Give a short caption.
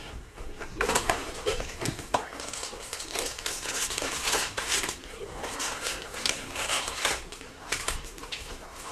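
A cardboard trading-card hobby box being cut open and unpacked: scraping and tearing of cardboard, scattered taps and clicks, and crinkling of foil pack wrappers.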